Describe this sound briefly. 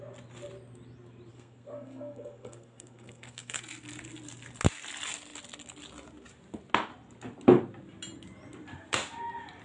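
A roll of vinyl electrical tape being handled.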